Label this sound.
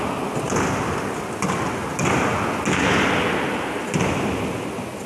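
basketball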